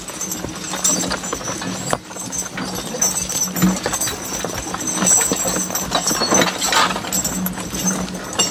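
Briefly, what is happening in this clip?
A pair of draft horses walking, their hooves clopping irregularly on a dirt trail as they pull a wheeled logging cart with logs dragging behind, along with the clatter of the cart and harness.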